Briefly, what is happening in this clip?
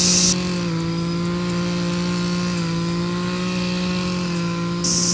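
Chorus of summer-evening insects, crickets or similar, as a steady high-pitched trill.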